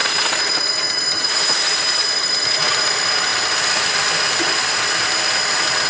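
Small metal lathe running with a steady high-pitched whine, while an abrasive pad is pressed against the spinning crankshaft to polish it, giving an even hiss that grows a little about one and a half seconds in.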